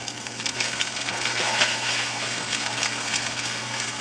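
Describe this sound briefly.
Food sizzling and crackling as it stir-fries in a hot pan.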